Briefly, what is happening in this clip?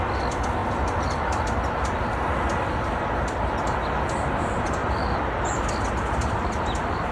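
Hummingbirds giving many quick, high chip and tick notes around a feeder, with a few short squeaky chirps, over steady low background noise.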